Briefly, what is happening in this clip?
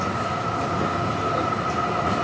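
Melbourne tram running along the street, heard from inside the car: a steady rumble of wheels on the rails with a steady motor whine, slowly growing louder.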